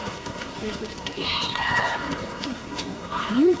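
Field hockey play on artificial turf: distant players' shouts, twice, with a few faint clicks of sticks on the ball.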